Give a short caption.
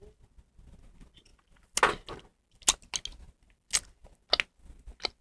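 Scattered short wet mouth clicks and lip smacks close to the microphone, from a girl biting and working at her lip.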